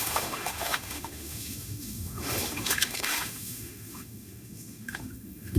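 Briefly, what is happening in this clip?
Muddy shallow water sloshing and trickling as it is stirred by someone wading.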